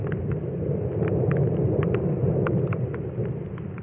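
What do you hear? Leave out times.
Desert rainstorm: gusty wind buffeting the microphone, with scattered raindrops ticking close by at irregular intervals.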